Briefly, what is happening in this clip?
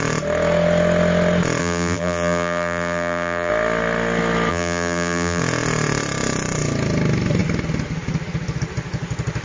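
Yamaha Mio M3 scooter's single-cylinder engine running through a freshly rebuilt (bobokan) aftermarket muffler made for the 'MP7 listrik' exhaust note, revved by hand. It is a string of quick throttle blips and one longer rise and fall.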